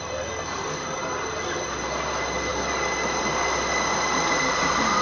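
Electric express train pulling out of an underground station platform, its running noise growing steadily louder. Its motor whine rises in pitch toward the end as it picks up speed.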